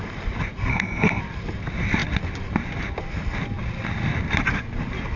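Sharp knocks and scraping from a worn GoPro camera rubbing and bumping against an obstacle as the wearer climbs, with four distinct knocks over a low rustle.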